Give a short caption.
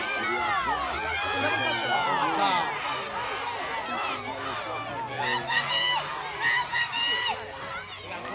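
Football spectators shouting and cheering.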